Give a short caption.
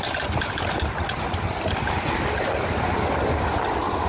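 Steady wind rumble on the microphone of a moving bicycle with road traffic running underneath.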